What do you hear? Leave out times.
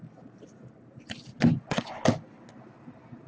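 Football trading cards being thumbed through by hand, card edges snapping and sliding off the stack in sharp clicks.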